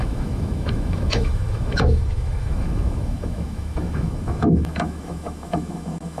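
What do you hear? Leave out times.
Scattered clicks and knocks of hand work: Torx bits clicking in a plastic bit case.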